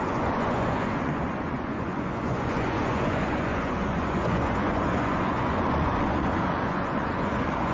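Steady background noise: an even hiss and rumble with no distinct events.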